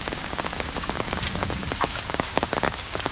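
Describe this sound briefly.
Heavy rain falling steadily, with many close, sharp drop impacts pattering over the hiss and a low rumble swelling at times.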